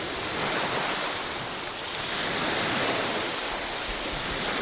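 Small sea waves washing onto a pebble shore: a steady wash of surf that swells a little about halfway through, with some wind on the microphone.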